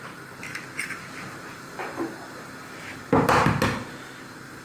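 An egg knocked to crack its shell: a quick cluster of sharp knocks about three and a half seconds in, with a few faint clicks of shell and fingers at the mug before it.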